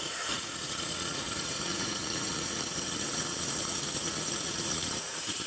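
Machine-mounted oxy-fuel cutting torch cutting through steel plate: a steady, loud hiss of the gas jet burning through the metal.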